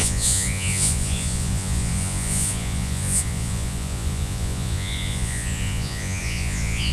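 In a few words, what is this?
background noise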